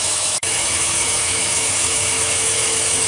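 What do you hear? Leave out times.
Large horizontal band sawmill running, its blade cutting lengthwise through a big squared log with a steady hiss.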